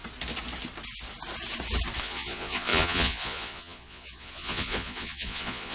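Cardboard and paper rustling and scraping as a box is torn open and a piece of cardboard taped to its side is pulled off, with several short sharp rips or knocks, the loudest about two and a half seconds in.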